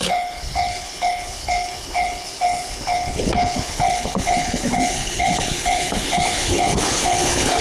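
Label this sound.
level crossing bell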